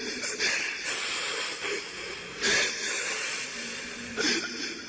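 A Quran reciter's short, sharp breaths into a close microphone, three of them about two seconds apart, over a steady recording hiss.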